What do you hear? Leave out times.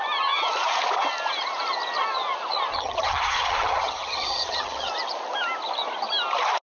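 A flock of birds calling over one another, many short rising and falling calls overlapping, with no low end.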